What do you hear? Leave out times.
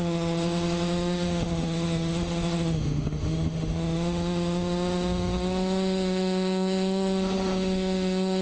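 Multirotor drone's brushless motors and propellers (DJI 920KV motors on a Reptile Aphid 450 frame) whining steadily, heard from on board with a low rush of prop wash.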